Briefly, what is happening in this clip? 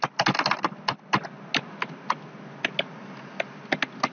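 Computer keyboard typing.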